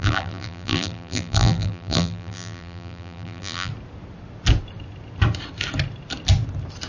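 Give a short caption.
Small magnetic balls clicking and clacking as they snap together and are pressed into place by hand: irregular sharp clicks.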